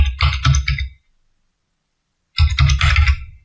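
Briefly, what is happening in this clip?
Computer keyboard being typed on.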